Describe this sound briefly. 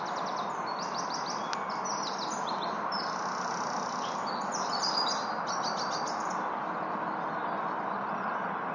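Songbirds singing at sunrise in short phrases of rapid, repeated high notes, in two bouts with a pause between, over a steady background noise.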